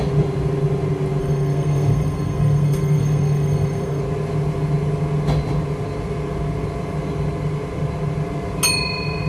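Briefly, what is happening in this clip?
Electric NS train heard from inside the driver's cab while it runs along the line: a steady rumble with a held motor hum.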